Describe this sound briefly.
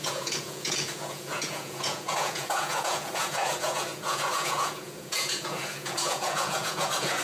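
Wooden spatula stirring and scraping a thick dhido dough of flour and water around a frying pan.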